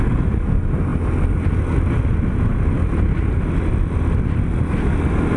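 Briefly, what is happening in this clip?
Yamaha Ténéré 250 motorcycle running steadily at highway cruising speed, its engine mixed with wind rushing over the microphone.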